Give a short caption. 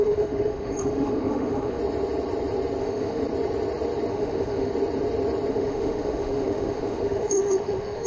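Mini lathe running, its tool taking a rough cut along a stainless steel rod: a steady hum with a few short clicks.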